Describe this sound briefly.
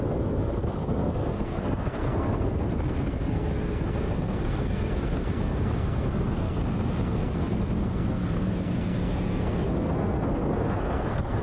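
Strong wind buffeting the microphone: a loud, steady rumble.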